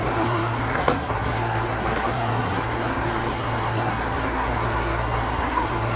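Osaka Metro 25 series subway train heard from inside the car: a steady hum and rumble of running noise, with one sharp click about a second in.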